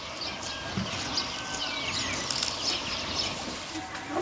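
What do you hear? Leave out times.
Chickens clucking and calling.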